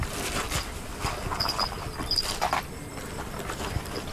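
Rohu feeding at the water surface among grass stems: irregular wet smacks, sucks and small splashes as the fish mouth at the surface and the groundbait clinging to the grass, busiest in the first three seconds.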